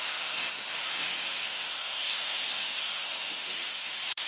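Yogurt-marinated chicken sizzling in hot oil in a wok, just added to the pan: a steady frying hiss that eases slightly after the first second. The sound cuts out for an instant near the end.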